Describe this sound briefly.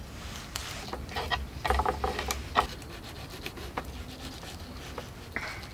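Hands handling a fish and clear plastic on a wooden cutting board.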